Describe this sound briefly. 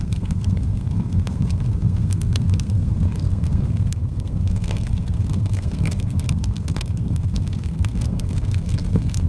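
Wood fire crackling in a fireplace: irregular sharp pops and snaps over a steady low rumble from the burning logs.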